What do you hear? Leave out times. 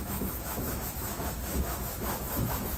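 Eraser wiping across a whiteboard: faint, repeated rubbing strokes.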